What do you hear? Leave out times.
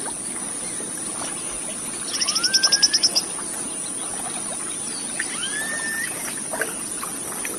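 Bird ambience: scattered chirps and short rising whistles over a steady high-pitched insect drone.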